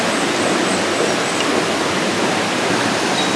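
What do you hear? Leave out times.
Mountain stream rushing steadily, an even wash of running water.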